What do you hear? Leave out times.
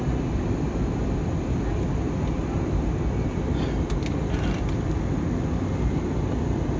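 Jet airliner cabin noise on approach to landing: the steady, dense rumble of the jet engines and rushing air.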